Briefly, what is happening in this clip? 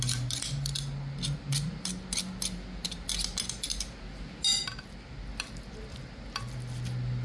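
Metal bean masher pressing roasted serrano chiles in a glass baking dish.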